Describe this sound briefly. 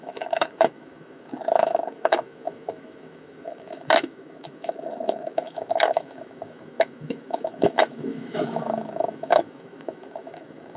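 Small clicks, taps and handling noises from a precision screwdriver, tweezers and the plastic parts of Bose QC35 headphones being reassembled.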